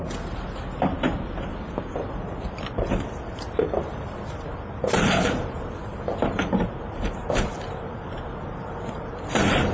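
A pry bar jabbed and levered against a window security screen and its frame: irregular metal clanks and scrapes as it tries to force the screen, the loudest strikes about five and a half and nine and a half seconds in.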